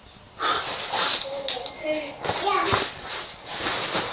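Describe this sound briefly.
A drowsy man waking in bed.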